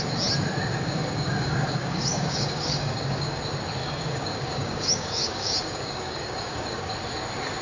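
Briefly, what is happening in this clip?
Insects trilling steadily, high-pitched.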